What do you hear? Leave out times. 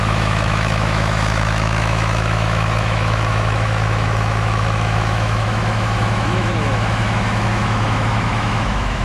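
Sonalika DI 745 tractor's diesel engine running steadily under heavy load as it pulls a fully loaded soil trolley, its front wheels lifting with the strain.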